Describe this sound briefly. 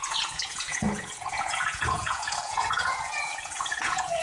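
Kitchen tap running into a bowl of boiled chicken feet as they are rinsed and turned by hand, with water splashing and small clicks of the feet against the bowl.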